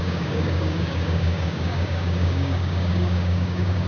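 Passenger boat's engine running at a steady cruise, a continuous low hum heard from on board while under way.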